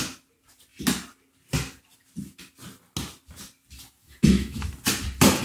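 Mini basketball bouncing on a hard floor: a few single bounces, then a run of lighter, quicker bounces at about four a second. Louder, busier thumps and scuffling fill the last second and a half.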